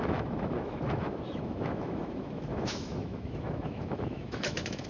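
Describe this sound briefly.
Heavy trucks running close by.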